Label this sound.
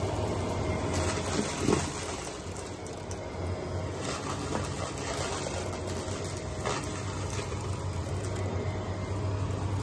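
vacuum cleaner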